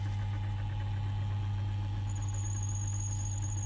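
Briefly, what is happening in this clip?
Small milling machine running with a steady hum while a twist drill bit bores into a block of aluminium.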